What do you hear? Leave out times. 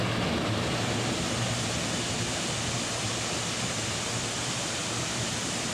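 Waterfall plunging off a rock cliff into a pool close by.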